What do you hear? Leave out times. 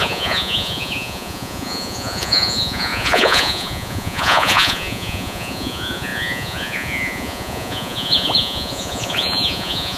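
Woodland birds singing throughout.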